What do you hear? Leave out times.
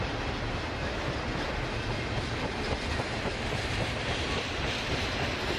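Double-stack intermodal freight cars rolling past: a steady rumble and clatter of steel wheels on rail.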